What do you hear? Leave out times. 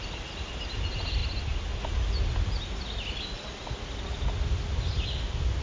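Outdoor ambience.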